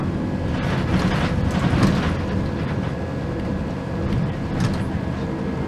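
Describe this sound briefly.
Mercedes-Benz O530 Citaro Ü bus with a ZF automatic gearbox, heard from inside the passenger cabin while driving.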